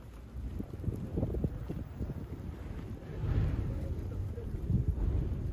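Wind rumbling on the microphone, with the faint, indistinct voices of a large crowd walking along a street.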